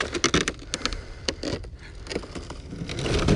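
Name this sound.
sled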